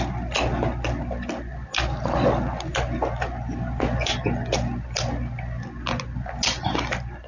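Close-miked chewing of a mouthful of rice and milkfish, with wet mouth clicks and smacks coming irregularly, a few each second, over a low steady hum.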